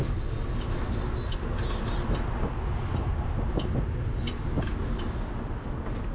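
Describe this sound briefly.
Wind buffeting the microphone and low road rumble while riding a bicycle, with frequent small knocks and rattles from the bike over the road surface.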